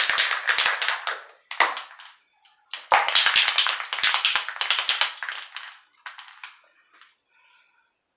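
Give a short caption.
An aerosol spray-paint can being shaken.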